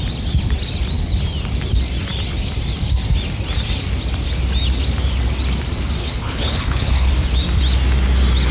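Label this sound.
birds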